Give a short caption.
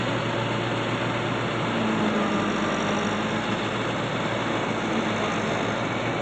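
Farm tractor's diesel engine running steadily at a constant speed, driving a fodder chopper as green maize is fed in for silage.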